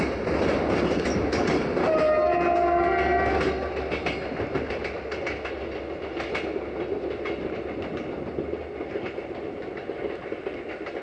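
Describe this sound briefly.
Diesel locomotive hauling a passenger train past at close range: the engine drones.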